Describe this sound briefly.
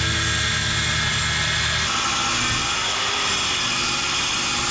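An electric power tool working wood.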